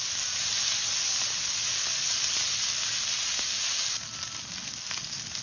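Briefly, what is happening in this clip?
Pork belly sizzling on a hot round griddle pan, a steady frying hiss.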